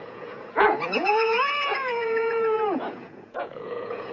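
A long, drawn-out animal howl that rises, holds for about two seconds and then drops away, with a sharp click just before it begins. Another call starts rising near the end.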